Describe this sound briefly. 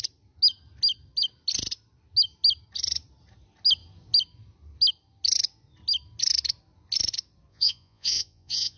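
A small caged songbird calling.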